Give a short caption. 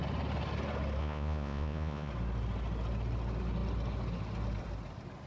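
Engine of a GAZ tracked all-terrain vehicle (gazushka) running steadily, slowly growing fainter.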